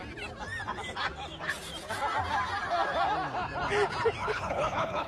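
Several people laughing and giggling at once, many voices overlapping, loudest and densest in the middle.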